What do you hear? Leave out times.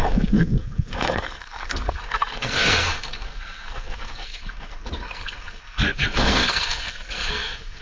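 Water churning and gurgling around an underwater action camera in shallow breaking surf.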